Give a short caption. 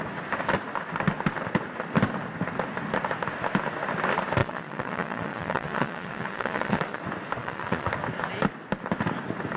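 Aerial fireworks display, recorded on a phone: a continuous barrage of shells bursting.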